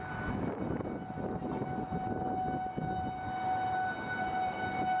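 Outdoor tornado warning siren sounding one steady tone that grows louder toward the end, over highway traffic noise.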